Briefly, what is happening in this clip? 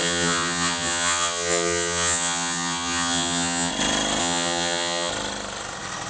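Small two-stroke grass-cutter engine on a homemade scooter, running through an exhaust made from a spray-paint can, revving up and down.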